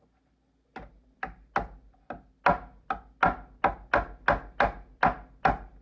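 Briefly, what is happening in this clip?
Cooked lobster shell being cracked by striking it again and again with a heavy stone cylinder on a wooden cutting board.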